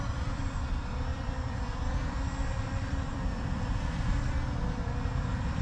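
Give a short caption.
Wind buffeting the microphone: a steady, choppy low rumble, with a faint steady hum beneath it.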